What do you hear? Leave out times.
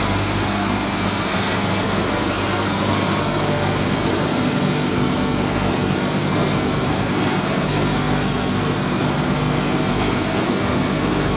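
Circuit-board crushing and separation line running: continuous loud machine noise from the crusher, vibrating sieve and electric motors, with a steady low hum beneath it.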